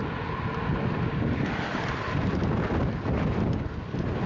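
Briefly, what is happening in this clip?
Wind buffeting the microphone of a camera riding on a bicycle, a loud, gusty rumble.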